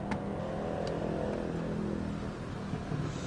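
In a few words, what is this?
traffic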